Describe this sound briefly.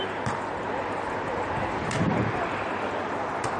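A beach volleyball struck by players' hands and forearms during a rally.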